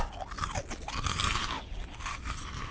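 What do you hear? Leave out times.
Crisp meringue cookies crunching as they are bitten and chewed for an ASMR recording.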